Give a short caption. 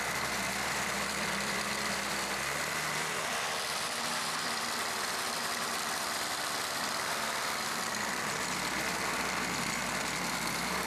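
Toro CCR 3650 snowblower's 141 cc two-stroke engine running steadily while its rubber-paddled rotor throws dense, icy snow out the chute. The engine note wavers up and down a little at times.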